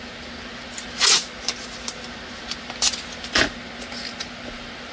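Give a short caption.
Blue painter's tape being pulled and torn by hand: a few short tearing sounds.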